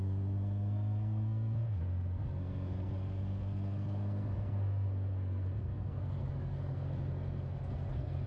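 Honda CB1000R inline-four running through a G&G aftermarket exhaust with the baffle in, pulling through the gears. Its pitch climbs, drops at a shift about two seconds in, climbs again and drops at another shift around four and a half to five and a half seconds in, then holds steady.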